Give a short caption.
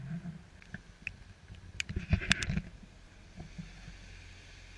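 A sailing yacht's hull rushing through breaking waves.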